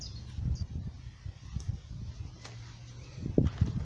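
Low rumbling knocks from a handheld camera being moved, loudest just before the end, with a few short, high bird chirps in the background within the first second.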